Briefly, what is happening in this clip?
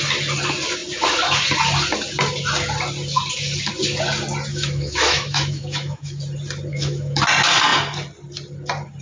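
Wooden spatula stirring and scraping a wet mixture of grated ash gourd and sugar around a non-stick kadai, over a steady wet hiss from the pan.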